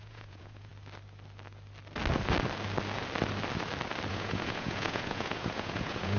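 Soundtrack noise of an old newsreel film print: a low hum with faint ticks, then about two seconds in two sharp pops in quick succession and a third soon after. A steady crackle and hiss follows, and the hum grows louder near the end.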